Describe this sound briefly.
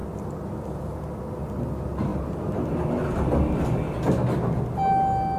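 Montgomery hydraulic elevator car travelling down with a steady low rumble, after a click just as the floor-1 button is pressed.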